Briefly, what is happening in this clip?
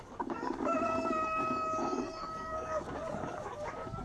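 A flock of domestic chickens in a pen.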